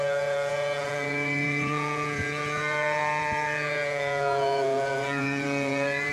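Stihl chainsaw running steadily under load while ripping a log lengthwise along the grain. Its pitch sags a little about four and a half seconds in, then recovers.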